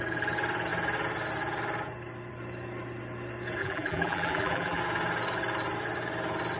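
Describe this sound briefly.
Wood lathe running with a steady motor hum while a hand-held turning tool cuts a spinning wooden dowel.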